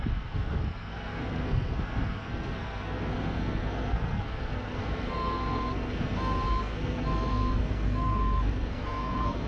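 Diesel machinery running with a low, steady rumble. About five seconds in, a vehicle backup alarm starts beeping at an even pace, a little faster than once a second, as the mini excavator is loaded onto the tilted rollback truck bed.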